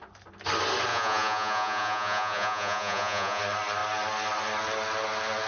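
Cordless drill running steadily at one speed for about five seconds: it spins up with a slight rise in pitch just under a second in and stops abruptly near the end.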